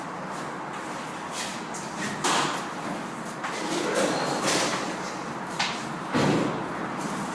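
A large mattress being manhandled through a narrow stairwell: several dull knocks and scraping rushes as it bumps and drags against the walls and banister, the loudest a little under two and a half seconds in.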